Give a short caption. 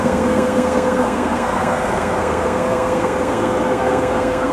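Helicopter running steadily as it hovers low over a runway and sets down, an even engine-and-rotor drone with a steady whine.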